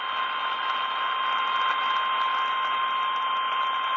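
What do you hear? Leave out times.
Eton portable radio's speaker playing an Emergency Alert System severe thunderstorm warning over AM static.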